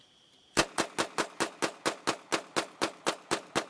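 SIG 9mm pistol fired in rapid fire: about fourteen shots in quick, even succession, some four to five a second, starting about half a second in.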